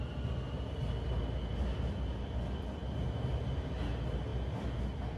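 TTC Bombardier Toronto Rocket subway train pulling out of the station: a loud steady rumble of wheels and cars rolling past, with a thin high whine held over it.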